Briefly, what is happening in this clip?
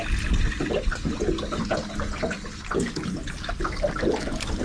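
Water lapping and trickling against a small aluminium boat's hull, with scattered light ticks and knocks.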